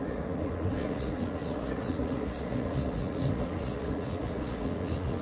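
Wooden rolling pin rolling out flatbread dough on a round wooden board: quick, even back-and-forth rubbing strokes, several a second.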